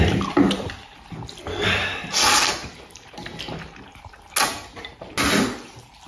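A person slurping noodles from a bowl, with chewing between the slurps: several short wet slurps, one to two seconds apart.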